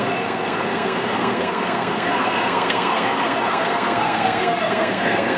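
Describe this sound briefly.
An emergency vehicle's siren wailing, its pitch rising and falling slowly.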